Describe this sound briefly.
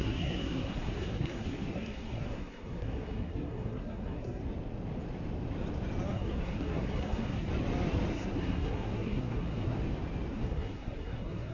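Airflow buffeting an action camera's microphone during tandem paragliding flight, a loud, steady rushing noise. A faint, wavering high whistle comes and goes above it.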